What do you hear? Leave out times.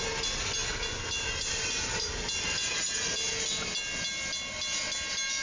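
Double-stack intermodal well cars rolling past a grade crossing, a steady heavy rumble and rattle of wheels on rail, with the crossing bell striking repeatedly.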